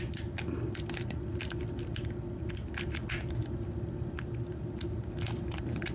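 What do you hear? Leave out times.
Irregular small metallic clicks and ticks of a tool probing inside a motorcycle ignition's wafer-lock cylinder, trying to catch the retaining wafer at the back so the cylinder can be pulled out.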